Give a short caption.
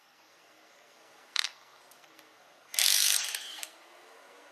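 Cordless impact wrench loosening wheel lug nuts: four short, loud bursts, one per nut, with a few clicks and clinks of the socket and nuts between them.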